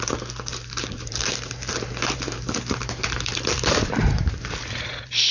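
A plastic mailing package crinkling and crackling as it is handled and pulled open by hand. There is a sharper crackle about three and a half seconds in and a short rasping hiss near the end.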